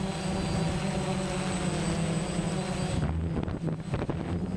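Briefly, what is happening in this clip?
Quadcopter drone's electric motors and propellers whirring loudly, heard from a camera mounted on the drone itself, with the hum wavering up and down in pitch as the motors change speed.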